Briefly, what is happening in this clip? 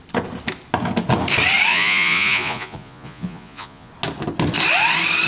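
DeWalt cordless drill backing out the screws that hold a van's carpeted door panel. It runs in three short spurts, each whining up in pitch and winding back down as the trigger is squeezed and let go.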